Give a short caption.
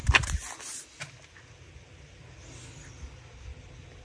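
Handling of a wooden cabinet door and an EV charging cable: a few scattered knocks and rubs early on.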